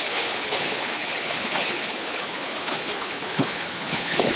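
Steady rushing of pool water, with a few short splashes near the end as a toddler dips a plastic bucket into the water.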